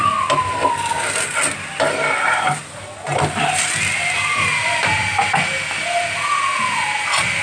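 A paratha frying in a nonstick pan, flipped with a spatula: the spatula scrapes and clicks against the pan about three seconds in, then a few more sharp clicks, and a faint sizzle follows. Several short falling whistle-like tones sound in the background.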